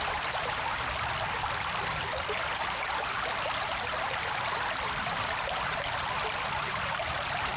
Highland Water, Minstead, UK - 028 Highland Water